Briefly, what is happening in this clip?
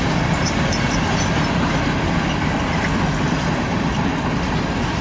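Freight cars of a CSX manifest train (boxcars and covered hoppers) rolling past, giving a steady rumble and clatter of steel wheels on the rails.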